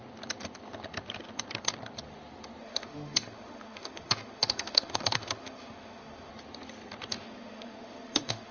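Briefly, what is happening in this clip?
Computer keyboard typing: irregular runs of keystroke clicks, some in quick clusters, over a steady low hum.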